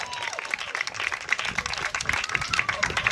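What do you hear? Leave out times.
A small audience applauding: many hands clapping in a dense, uneven patter.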